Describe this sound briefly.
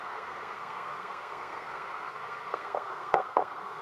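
Steady rush of flowing creek water, with a few short sharp clicks at intervals.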